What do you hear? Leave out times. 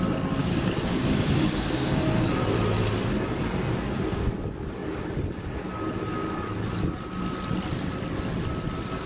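Troy-Bilt 163cc single-cylinder push-mower engine running steadily while mowing grass, its level swelling and easing a little as it works.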